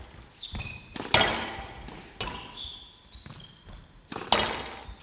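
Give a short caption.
Squash rally: a hard rubber squash ball struck by racquets and smacking off the walls in sharp, irregular hits, with court shoes squeaking briefly on the wooden floor between shots.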